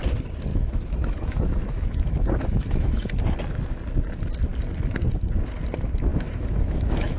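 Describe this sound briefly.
Mountain bike descending a rocky dirt singletrack: wind buffeting the microphone over a steady rumble of tyres on loose stones, with frequent rattles and knocks from the bike as it hits rocks.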